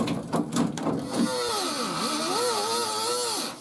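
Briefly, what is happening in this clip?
Die grinder cutting rusted sheet metal out of a pickup's wheel well.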